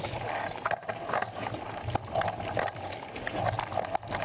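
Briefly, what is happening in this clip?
Mountain bike rolling along a rough dirt and gravel trail, heard up close from the rider's camera: a steady tyre rumble with constant rattling and small knocks from the bumpy ground.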